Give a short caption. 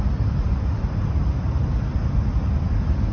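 Steady outdoor background noise, mostly a low rumble.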